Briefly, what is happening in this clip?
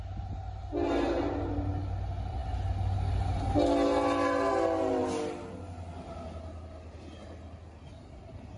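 A CSX diesel freight locomotive sounds its multi-note air horn in two blasts.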